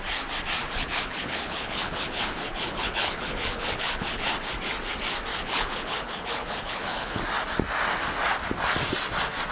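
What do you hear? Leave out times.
Chalk blackboard being wiped with an eraser.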